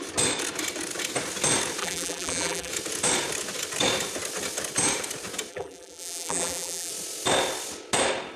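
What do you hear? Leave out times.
Metal knocking and tapping on a car's damaged rear body panel as it is straightened.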